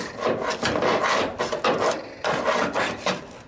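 Screwdriver scraping and prying hard, brittle expansion foam out of the rusted C-pillar cavity of a 1974 VW Super Beetle: a run of rough, irregular scraping strokes with short pauses.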